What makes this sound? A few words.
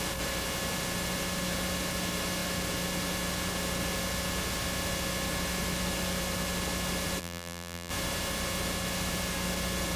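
tape hiss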